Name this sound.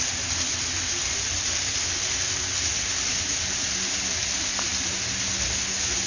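hiss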